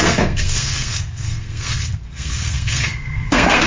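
Cardboard packaging and a clear plastic bag rustling and crinkling as hands unpack a new drill from its box, with a short louder burst of crinkling about three and a half seconds in. A low steady hum runs underneath.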